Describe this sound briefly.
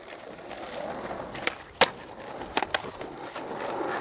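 Skateboard wheels rolling on asphalt, broken by repeated sharp clacks of the board popping, hitting the curb and landing.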